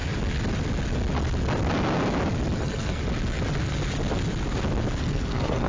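Loud wind buffeting the microphone from a moving vehicle, over the low rumble of the vehicle driving along a rough unpaved road.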